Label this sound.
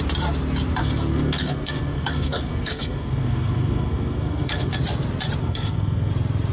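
wok spatula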